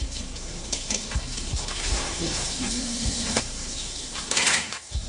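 Fish curry sizzling in a steel kadhai on a gas flame as tamarind water goes in and is stirred with a steel ladle. The ladle clinks against the pan several times, and the sizzle briefly grows louder about four and a half seconds in.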